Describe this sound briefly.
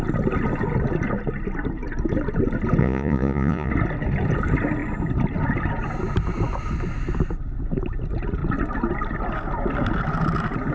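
Underwater noise picked up by a diver's camera: a continuous rush and gurgle of water.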